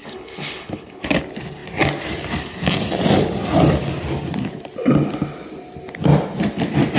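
A cardboard shipping box wrapped in plastic and packing tape being handled: irregular knocks and taps, with the plastic crinkling and scraping against the cardboard.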